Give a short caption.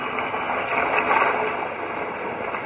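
Water splashing and sloshing as macaques wrestle in shallow muddy water.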